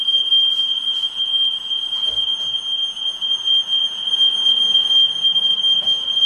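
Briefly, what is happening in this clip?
Smoke alarm sounding one unbroken, loud, high-pitched tone, set off by thick smoke from grilling indoors.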